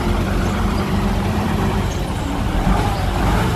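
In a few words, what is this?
diesel engine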